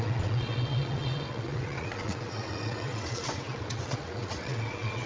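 A steady low hum, with faint short chirps and thin whistle-like tones over it.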